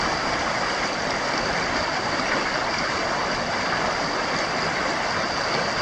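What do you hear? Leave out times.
A creek running over rocks, a steady even rushing of water.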